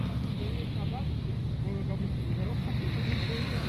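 Steady wind noise on the microphone mixed with passing street traffic, with faint voices in the background.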